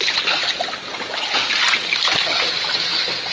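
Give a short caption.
Pond water splashing and sloshing as a mosquito net is hauled through it by hand.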